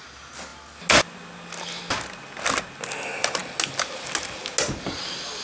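Typing on an HP laptop keyboard: irregular key clicks, with one much louder sharp click about half a second in and another near the end.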